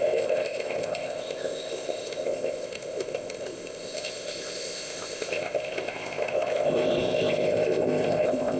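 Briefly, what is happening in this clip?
Scuba diver breathing through a regulator underwater: a short hiss on each inhale.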